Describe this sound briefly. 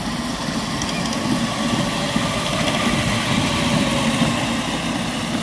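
3½-inch gauge miniature train running along a raised track, a steady low rumble of small wheels and locomotive that swells as it passes close and eases off as it moves away.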